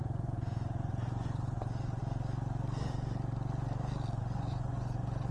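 Suzuki GS150 motorcycle's single-cylinder four-stroke engine running steadily under way, with an even, rapid firing pulse and no change in speed.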